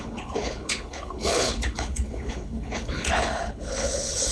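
People eating close to the microphone: short breathy sniffs and mouth noises a second or so apart, the loudest about one and a half seconds in.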